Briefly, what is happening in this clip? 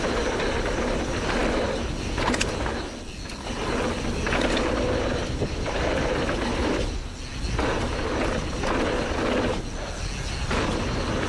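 Downhill mountain bike ride heard from a chest-mounted action camera: wind rushing over the microphone together with knobby tyres running over a dirt trail and the Canyon Torque full-suspension bike rattling. The noise is loud and continuous, with short drops now and then.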